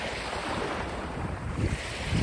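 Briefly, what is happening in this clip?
Small sea waves breaking and washing up a sandy, pebbly shore.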